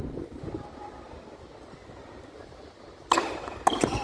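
Tennis ball bouncing on the hard court and then struck with a racket: two sharp knocks about half a second apart near the end, the first the louder, over a low outdoor background hum.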